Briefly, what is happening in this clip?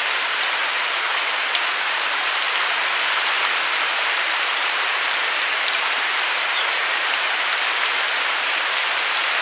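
Steady water noise, an even hiss with faint scattered ticks, from water on or around the river's surface.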